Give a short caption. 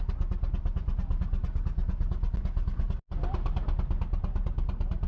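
A steam traction engine running with a fast, even beat.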